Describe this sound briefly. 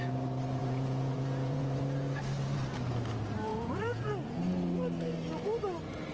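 Car engine being driven hard on a circuit.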